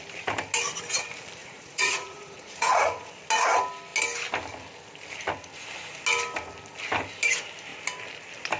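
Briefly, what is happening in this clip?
Steel spatula scraping and clinking against a metal kadai while stirring potatoes, prawns and tomatoes frying in oil, over a faint steady sizzle.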